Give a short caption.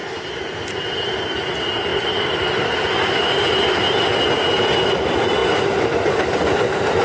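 Siemens R160B subway train approaching and running past on the express track.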